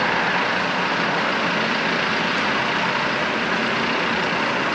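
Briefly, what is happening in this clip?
Steady, even rush of the Seven Island Niji jetfoil's gas turbines and water jets as it manoeuvres off the pier, heard from across the harbour.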